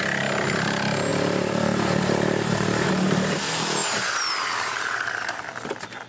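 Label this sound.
power tool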